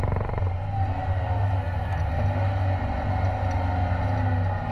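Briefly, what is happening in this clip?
Ford Escort Mk2 race car's Cosworth engine running hard under racing load, heard from inside the cockpit, its revs rising and falling continuously. There is a strong low rumble beneath it and a few sharp clicks.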